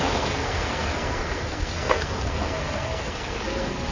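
Steady wash of sea water lapping at the shore, with a low rumble underneath and a faint tick about two seconds in.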